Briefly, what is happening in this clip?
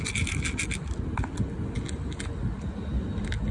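Cat eating dry kibble from a bowl.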